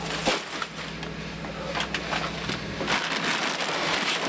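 Plastic-wrapped cases of bottled water and plastic bags being handled, giving a few knocks and crinkling. The rustling grows louder after about three seconds.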